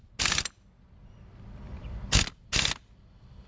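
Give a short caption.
Impact wrench driving on the clutch-centre nut of a Honda EX5 engine, fired in short bursts.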